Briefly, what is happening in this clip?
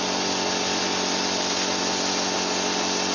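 Tenya Cut60 air plasma cutter cutting through 8 mm steel plate: a steady, loud hiss of the arc and compressed-air jet with an even hum under it, holding unchanged through one long cut.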